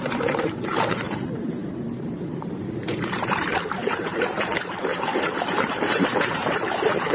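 Water splashing and sloshing as a muddy plastic toy is swished back and forth by hand in a stream, growing louder and busier about two and a half seconds in.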